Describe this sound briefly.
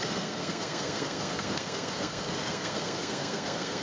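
Mountain waterfall dropping about 90 m in several steps, rushing steadily: an even, unbroken hiss of falling water.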